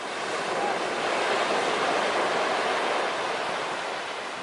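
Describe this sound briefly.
Surf on a beach.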